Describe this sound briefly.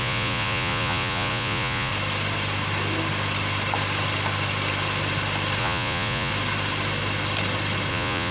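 Mutton frying with spice paste in an aluminium pot, a steady sizzle under a steady low hum.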